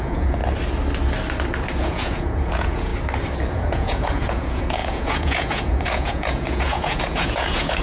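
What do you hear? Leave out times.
Scissors snipping through paper in many short cuts as a shape is cut out, with the paper rustling, over a steady low hum.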